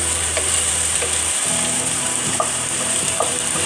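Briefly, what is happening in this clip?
Chopped onions, garlic and green chilies sizzling in hot oil in a pot, with a steady hiss.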